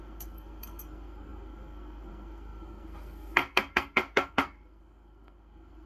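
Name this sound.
glass vial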